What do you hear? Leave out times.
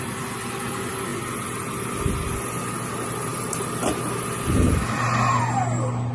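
Small CNC milling machine running its final pass cutting aluminium, a steady machine hum through the shop.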